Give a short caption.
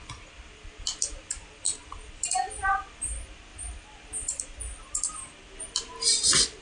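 Computer mouse clicks and keyboard keystrokes, scattered and irregular, with a few louder clicks.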